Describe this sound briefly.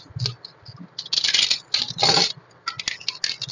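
Clear plastic wrapping crinkling in short, irregular bursts as it is torn and peeled off a new speed cube by hand.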